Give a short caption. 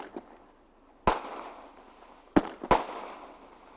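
A 500-gram consumer fireworks cake firing shot after shot.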